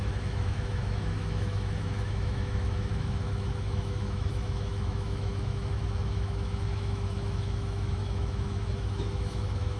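Steady low background rumble with a constant hum, unchanging throughout, typical of distant traffic or running machinery.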